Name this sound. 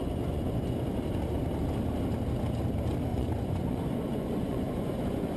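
drag car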